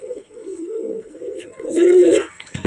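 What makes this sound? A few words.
pigeon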